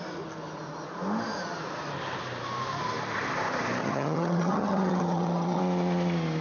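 Rally car engine revving hard as the car comes past, its note rising about halfway through and then held steady at high revs as it pulls away.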